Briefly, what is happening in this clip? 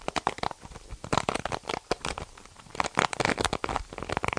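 Fingertips running over the bristles of a paddle hairbrush held close to a microphone.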